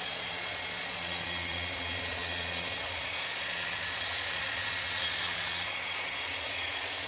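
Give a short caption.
Cordless FLEX 10.8 V mini polisher running steadily with its pad on a carbon-fibre rear spoiler.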